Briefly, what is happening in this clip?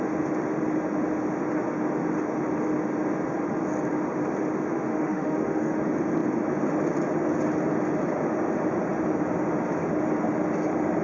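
Steady jet engine drone and rumble of an Airbus A320 taxiing, heard from inside the cabin, with a constant low hum under the noise and no rise in power.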